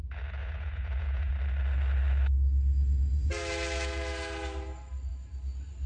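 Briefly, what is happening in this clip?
An Ontario Northland freight train approaching and passing: the diesel locomotives' deep engine rumble builds up, and the lead unit sounds its multi-note horn in four blasts. After the locomotives go by, the steady rolling rumble and clatter of the freight cars carries on.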